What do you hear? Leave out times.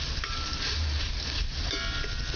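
Dried red chilies and curry paste frying and sizzling in hot oil in a stainless steel pot, with a metal spatula scraping and clinking against the pot as it stirs.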